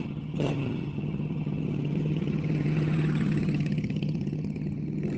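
Harley-Davidson 2013 Softail Slim's counterbalanced Twin Cam 103 V-twin running with a pulsing beat through its over-under exhaust, getting louder for a few seconds and then easing. Near the end the pitch starts to rise as the engine is revved.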